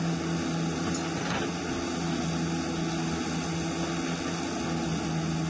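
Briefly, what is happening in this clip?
RC model hydraulic excavator (a Cat 336 replica) running its hydraulic pump with a steady hum while the boom, arm and bucket dig wet clay. A few short knocks and scrapes from the bucket and tracks.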